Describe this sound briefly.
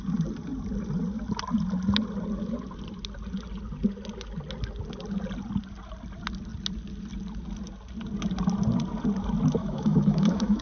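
Water heard through a camera held underwater while snorkeling: a muffled, swelling sloshing and gurgling, with scattered faint clicks.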